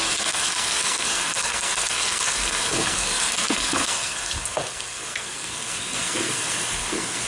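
Sliced onions frying in oil in a metal wok: a steady sizzle with scattered small crackles, easing a little about halfway through.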